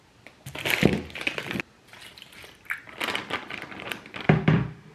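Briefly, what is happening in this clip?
A plastic zipper bag crinkling as frozen soup is worked out of it into a pot.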